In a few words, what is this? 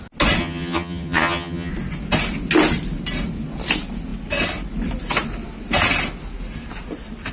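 digging tool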